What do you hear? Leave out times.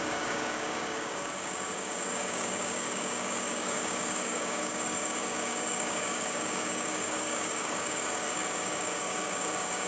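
1969 Lucas 441B-72 horizontal boring mill running under power: a steady mechanical whir from its 20 HP drive, with several held tones and a thin high whine over it.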